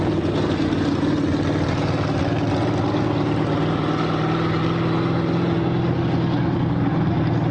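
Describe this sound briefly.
Vintage Ford Mustang race car's engine running loud and steady as the car drives past and away down the track.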